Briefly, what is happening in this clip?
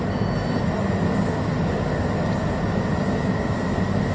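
Steady machine hum and hiss with a thin, constant high whine, the running of a shop's refrigeration or ventilation, with a few faint clicks.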